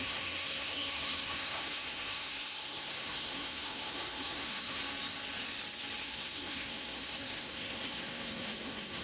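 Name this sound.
freight train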